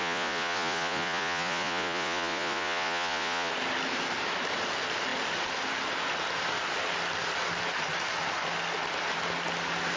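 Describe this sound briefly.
HO scale model freight cars rolling past close by, their wheels on the track making a steady rushing clatter, with a low steady hum beneath.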